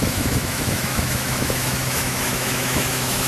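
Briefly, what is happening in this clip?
Motorboat engine running at a steady cruising speed, a constant drone, with water rushing along the hull and churning in the wake. Wind buffets the microphone.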